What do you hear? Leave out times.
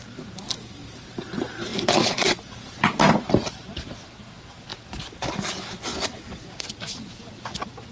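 A taped white cardboard mailer box being opened by hand.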